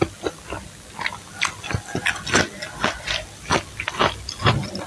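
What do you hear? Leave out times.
Close-miked chewing of rice and crunchy raw vegetables.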